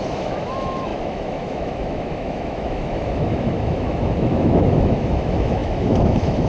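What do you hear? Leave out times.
Strong wind buffeting the microphone over surf washing in the shallows.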